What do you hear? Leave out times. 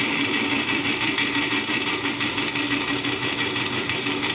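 Drill press running with its twist bit cutting into a steel plate: a steady motor hum under a hissing, screeching cutting noise.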